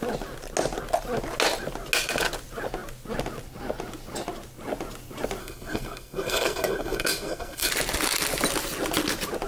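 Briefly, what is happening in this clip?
Chest compressions on a CPR training manikin: repeated clicks and knocks from the manikin and the equipment being handled, with the rescuer breathing hard from the effort.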